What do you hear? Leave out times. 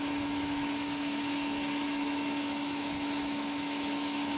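Steady drone of machinery on an airport apron around a parked jet airliner: a constant pitched hum over an even hiss, with no change in level.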